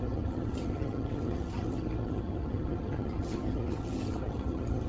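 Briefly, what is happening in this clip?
A steady low hum of room noise, with a few faint soft touches as whipped topping is spread over the shortcake by hand.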